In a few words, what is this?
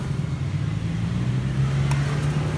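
traffic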